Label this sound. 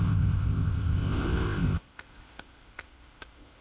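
motor scooter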